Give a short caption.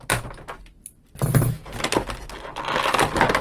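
Clear plastic blister tray and packaging being handled as an action figure is worked free: many small clicks and crinkles.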